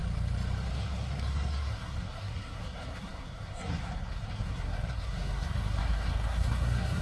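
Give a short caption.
Diesel tractor engines running steadily: an HMT 3522 tractor working with a fully loaded mud trolley.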